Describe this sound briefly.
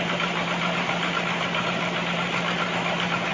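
Sawmill machinery running with a steady, unchanging hum and a strong constant low tone.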